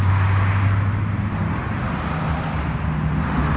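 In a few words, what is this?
engine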